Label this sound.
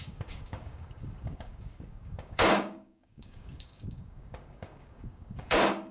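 pistol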